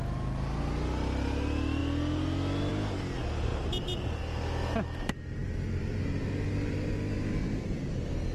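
Yamaha Drag Star 400's V-twin engine accelerating under way. Its pitch rises for about three seconds, drops sharply with an upshift, then climbs again and settles to a steady pull. A couple of sharp knocks come about four and a half seconds in.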